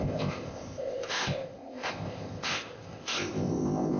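Three short scraping sounds, about a second apart, from work among demolition debris on a bare wooden plank floor.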